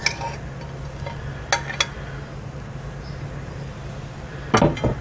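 A metal spoon clinking against a small glass jar as dried jalapeño powder is scraped in: a few light clicks, then a louder double clink near the end, over a faint steady low hum.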